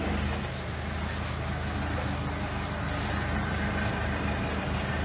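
Pasig River ferry boat's engine running low and steady as the boat comes alongside the landing, a continuous low drone.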